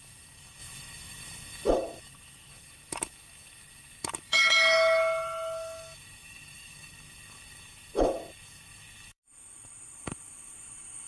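Two dull thumps and a few sharp clicks over a steady hiss, with one struck metal object ringing about four and a half seconds in and fading over a second and a half; near the end the background changes to a steady high-pitched drone.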